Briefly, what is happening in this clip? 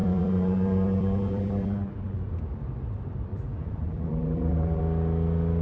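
BMW E46 M3's S54 3.2-litre inline-six accelerating hard through the Karbonius CSL carbon intake, with its intake sound heard from inside the cabin.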